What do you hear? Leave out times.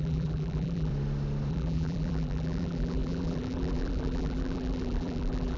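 Classic Mini's four-cylinder engine pulling the car along at road speed, heard from inside the small cabin together with road noise.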